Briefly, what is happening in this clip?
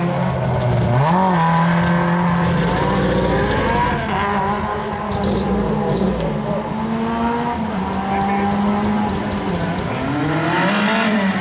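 Rally cars' engines revving hard through a slalom course. The pitch climbs and drops over and over with throttle lifts and gear changes as each car brakes and accelerates between the cones.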